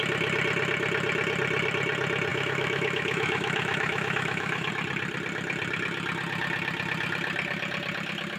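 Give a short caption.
Kubota KH-90 mini backhoe's diesel engine running steadily at idle after its fuel injectors were rebuilt.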